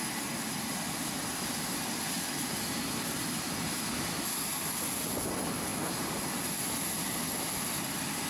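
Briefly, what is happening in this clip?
F/A-18 Super Hornet twin turbofan jet engines running, a high whine over a steady rush.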